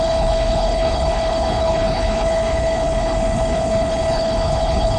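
HP Sprocket pocket photo printer running as it feeds a ZINK photo sheet through and prints it: a steady motor whine.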